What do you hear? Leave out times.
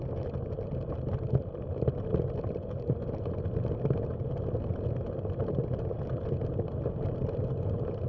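Steady rumble of a bicycle on the move, heard from a bike-mounted camera.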